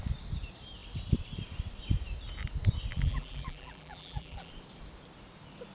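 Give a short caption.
A litter of young puppies moving about on a fleece blanket on grass: soft, irregular low bumps and rustles, with faint short high chirps throughout.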